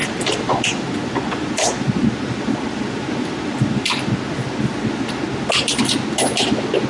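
Scattered light clicks and ticks of a metal nut and washer being hand-tightened on a gooseneck work light's threaded base under a wooden sewing-machine table, with a small cluster of clicks near the end.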